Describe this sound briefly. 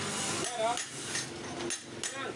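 A hand hammer striking a steel cleaver blade on an anvil, about ten sharp blows at an uneven pace.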